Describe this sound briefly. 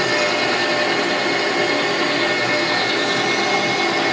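Metal lathe running with the spindle turning.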